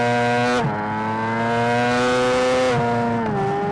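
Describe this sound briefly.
Honda CBR600RR's inline-four engine at race pace, heard onboard. The revs climb and fall continuously.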